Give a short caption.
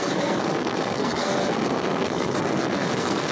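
Chicago, North Shore & Milwaukee interurban car 251 running along the track: a steady rumble of steel wheels on the rails with a scattering of clicks over rail joints.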